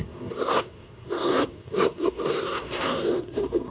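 Pencil scratching on sketchbook paper, faint, in a run of separate strokes of a second or less each as long curved lines are drawn.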